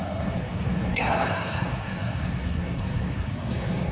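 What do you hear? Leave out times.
Badminton rally on an indoor court.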